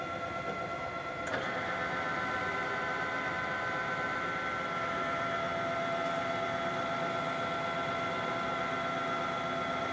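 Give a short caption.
Clausing Colchester 12VS variable-speed engine lathe running with a steady gear whine.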